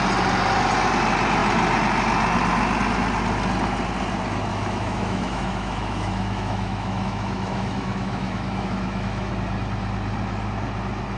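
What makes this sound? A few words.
truck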